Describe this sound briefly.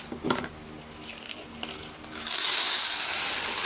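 Plastic and foil food packets of a self-heating rice kit being crinkled and torn open by hand.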